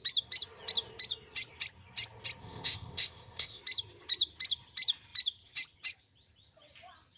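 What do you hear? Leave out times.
Long-tailed shrike singing.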